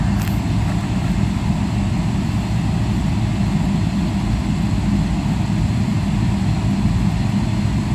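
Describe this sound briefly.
Steady cabin noise inside a Boeing 777-300ER at low power: a low, even rumble from its GE90 engines, with cabin air hiss above it and no spool-up.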